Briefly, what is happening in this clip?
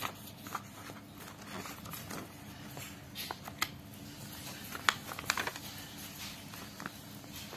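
Paper pages of a book being turned and pressed flat by hand.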